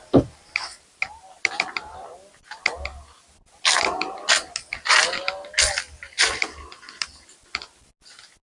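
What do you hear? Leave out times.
Irregular footsteps crunching on dry leaf litter and stones along a hillside path, uneven in spacing and loudness.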